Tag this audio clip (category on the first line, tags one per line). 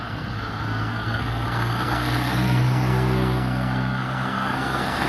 Soundscapes > Urban
car
engine
vehicle